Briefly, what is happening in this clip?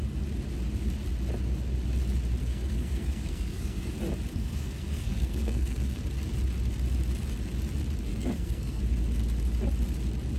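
Steady road noise heard inside a car driving on a rain-soaked freeway: a continuous low rumble with tyre hiss off the wet road.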